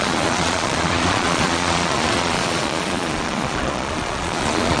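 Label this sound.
ocean waves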